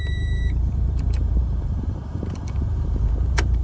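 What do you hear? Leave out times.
A low rumble comes on at once and holds steady.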